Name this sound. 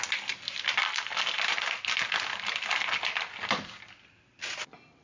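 food packaging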